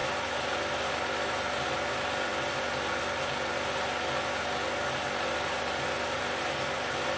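Steady mechanical hum with a haze of hiss, unchanging in level and pitch.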